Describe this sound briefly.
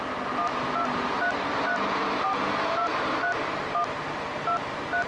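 Cordless phone keypad sounding touch-tone (DTMF) beeps as a phone number is dialled.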